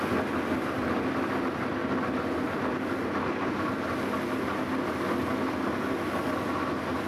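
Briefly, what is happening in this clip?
Plastic agglomerator (densifier) running under load, its rotor blades churning shredded plastic film in the drum. A loud, steady mechanical noise with a constant hum in it.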